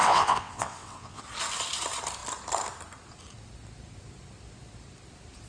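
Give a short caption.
Small plastic containers handled close to the microphone.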